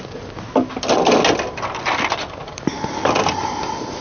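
Plastic model kit sprues being handled on a tabletop: light rustling with scattered clicks and taps of plastic as one parts frame is lifted away and the next is set down.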